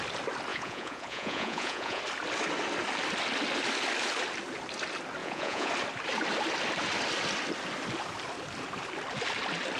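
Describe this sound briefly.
Bow wave of the sail training ship STS Malcolm Miller washing along the hull, heard from the lee quarter while she sails in a light wind. A steady rushing wash that swells into louder surges.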